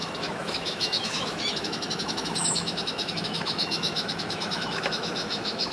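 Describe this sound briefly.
High-pitched trill of fast, even pulses from a small calling animal near the microphone, going on with only brief breaks, over a faint low steady hum.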